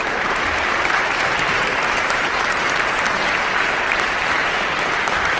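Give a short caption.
A moment of near silence.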